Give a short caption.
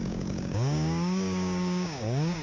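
Petrol top-handle chainsaw running steadily, its engine revved up and dropping back again.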